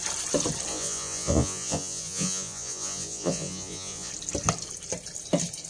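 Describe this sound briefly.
Tofu and minced pork in sauce simmering in a pan with a steady sizzling hiss, while a wooden spatula moves through it and knocks against the pan in irregular taps.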